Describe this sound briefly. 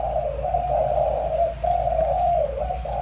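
Doves cooing almost without pause, several coos overlapping, with only brief breaks, over a steady low background rumble.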